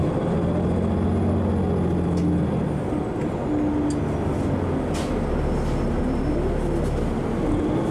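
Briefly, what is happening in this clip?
Interior of a 2015 Nova Bus LFS city bus under way: engine and drivetrain running steadily, climbing in pitch several times as the bus accelerates through its gears. A high whine rises and falls with it, and the cabin gives occasional sharp rattles.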